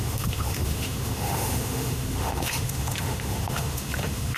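Close handling noise as a caught grouper and a soft-plastic jig are held and worked by hand: scattered small clicks, taps and rubbing, a few louder ones around the middle and near the end, over a low steady rumble.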